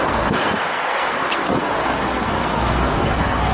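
Steady outdoor background noise: a low rumble under an even hiss, with a few faint clicks.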